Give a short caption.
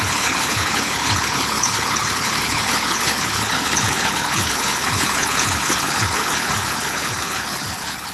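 Farmtrac 60 tractor's diesel engine working under load as it pulls a peanut digger through dry soil.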